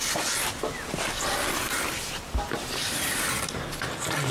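Hands rubbing and scratching a young lion's fur, an irregular rustling and scuffing with scattered small clicks.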